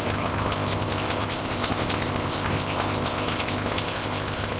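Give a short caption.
A coconut-milk stew of squash, eggplant and green beans simmering in a frying pan: steady bubbling with many small pops and crackles, over a low steady hum.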